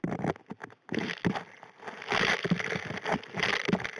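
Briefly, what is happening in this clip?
Gravel and small rocks being sucked into a hand dredge's steel nozzle, heard underwater: a dense clatter of rock striking steel.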